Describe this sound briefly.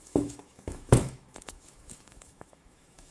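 Cardboard smartphone box being handled: the inner box is slid out of its sleeve and set down, with scattered taps and knocks.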